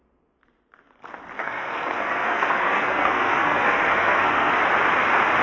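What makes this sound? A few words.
noise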